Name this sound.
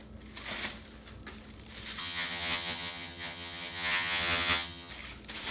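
plastic wrapping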